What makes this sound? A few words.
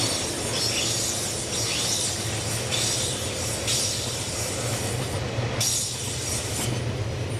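freight train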